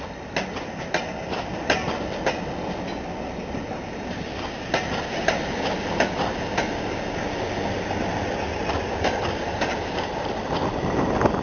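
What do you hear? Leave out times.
Hastings diesel-electric multiple unit 1001's green coaches rolling past, wheels clicking irregularly over rail joints.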